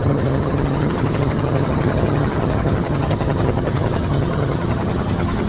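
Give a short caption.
Helicopter in flight heard from on board: a loud, steady drone of rotor and engine.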